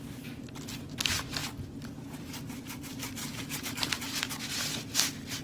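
Paintbrush brushing paint onto cardboard: a run of short, dry scraping strokes over a steady low hum.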